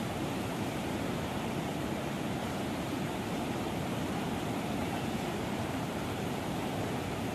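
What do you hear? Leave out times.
Whitewater rapids rushing, a steady, even wash of churning river water over rocks and standing waves.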